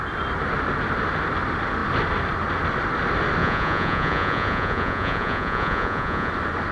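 Steady riding noise from a moving two-wheeler in traffic: a constant rush of wind and road noise over the low hum of its engine, holding level throughout.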